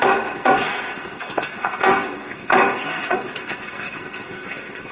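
Metal transmission oil pan of a 2012 Chevrolet Silverado knocking against the truck's underside as it is worked loose by hand: about five sharp clanks with a short ring, unevenly spaced, the loudest near the middle, as the pan catches on a bracket.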